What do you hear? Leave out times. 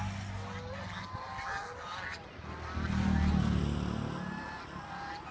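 A flock of domestic geese honking and calling on the water, with many short calls overlapping throughout.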